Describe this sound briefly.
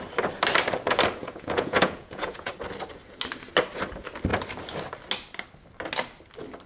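Wide plastic heat shrink tubing crinkling and rustling with many irregular crackles as it is handled and slid over a battery pack.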